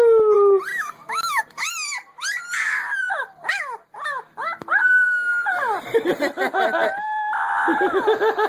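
A husky puppy howling. It opens with one long, lower, slightly falling howl, the loudest call. Then comes a string of short, high-pitched, rising-and-falling yelps and a few longer held notes, and a dense stretch of overlapping howling in the last few seconds.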